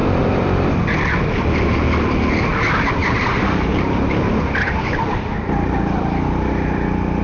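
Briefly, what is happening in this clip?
Onboard sound of a Rimo Evo 5 kart's 200cc Honda four-stroke engine running hard, its pitch rising and falling as it accelerates and lifts through the corners.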